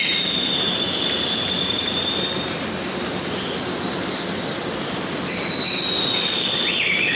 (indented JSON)
{
  "title": "Parque da Cantareira - Núcleo do Engordador - Trilha da Mountain Bike - vi",
  "date": "2016-12-20 08:29:00",
  "description": "register of activity",
  "latitude": "-23.41",
  "longitude": "-46.59",
  "altitude": "851",
  "timezone": "GMT+1"
}